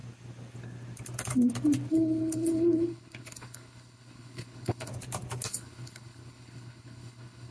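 A woman hums a closed-mouth "mm-hmm" about one and a half seconds in, among a few faint scattered clicks and taps, with a cluster of clicks just after five seconds.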